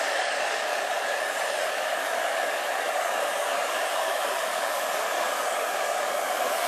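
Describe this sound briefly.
Scale model Agusta A109 helicopter with a PHT3 model gas turbine in flight: a steady, high turbine whine over the rush of the spinning rotor.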